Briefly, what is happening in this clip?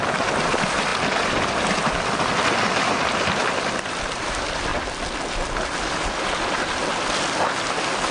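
Hot spring and geyser vents boiling and splashing water, a steady rushing sound, with some wind on the microphone.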